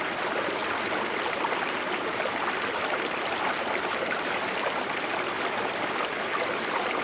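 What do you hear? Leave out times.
Steady rush of running water: geyser runoff splashing down a narrow channel in a mineral bank into a flowing river.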